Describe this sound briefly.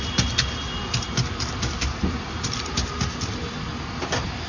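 Busy street background: a steady low rumble of traffic with frequent short clicks and knocks scattered through it.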